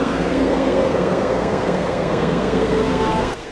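A steady motor hum, several low tones held level, that cuts off suddenly near the end.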